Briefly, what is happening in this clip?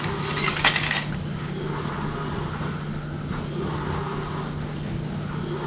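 A small plastic bag of bolts and washers being handled.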